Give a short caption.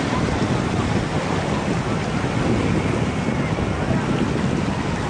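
Small sea waves washing in and breaking over low rocks, with wind buffeting the microphone.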